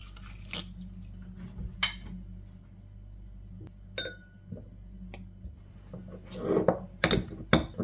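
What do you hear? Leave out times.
A metal fork clinking and scraping against a ceramic bowl in quick irregular strokes, mashing avocado with crumbled white cheese.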